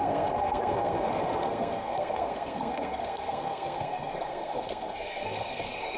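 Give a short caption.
Muffled underwater sound as heard on a dive.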